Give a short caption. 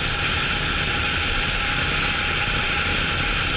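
Riding noise picked up by a motorcycle-mounted camera on the move: rushing wind and the running engine.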